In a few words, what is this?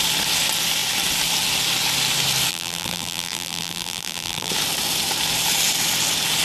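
frying food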